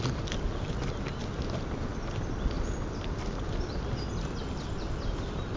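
Steady outdoor background noise, with a few faint, short high bird chirps in the second half.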